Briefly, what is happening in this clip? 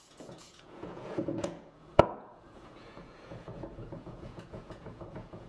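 Rapid scrubbing of a wine stain on a carpet sample, in two long runs of quick back-and-forth strokes with rustling in between.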